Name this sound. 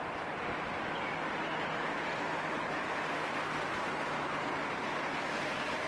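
traffic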